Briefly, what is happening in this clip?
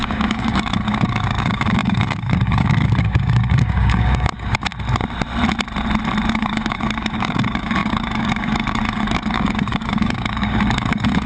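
Buell XB9SX's air-cooled V-twin engine running while the motorcycle is ridden, heard from a camera on the handlebars. The sound is loud and steady.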